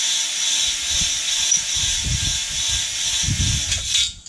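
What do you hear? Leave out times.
Power drill spinning a cylinder hone in a bore of a Honda J32A3 V6 block, its stones scraping the WD-40-wetted cylinder wall as it is stroked up and down.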